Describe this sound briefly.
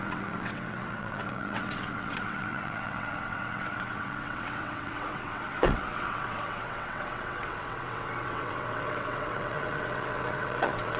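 Honda Odyssey engine idling steadily.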